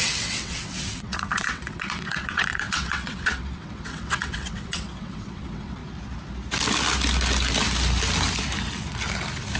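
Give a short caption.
Plastic take-away packaging handled and opened: a clear plastic clamshell box, a plastic cup lid and a plastic bag rustling and crinkling.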